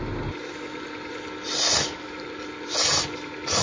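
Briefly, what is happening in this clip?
A person slurping ramen noodles.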